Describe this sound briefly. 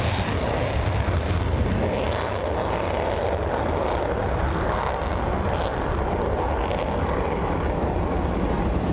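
Loud, continuous jet engine noise from F-16 fighters taking off and climbing away.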